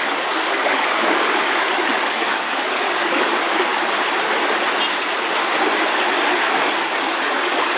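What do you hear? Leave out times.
A steady, even rushing noise, like running water, with no separate sounds in it.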